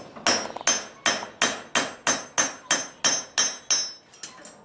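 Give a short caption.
Blacksmith's hand hammer striking a red-hot iron bar on an anvil, each blow ringing. A few blows over the anvil horn come first.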